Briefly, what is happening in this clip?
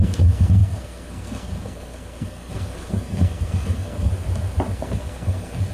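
Kittens scrambling and pawing at a plastic bin on a wooden floor.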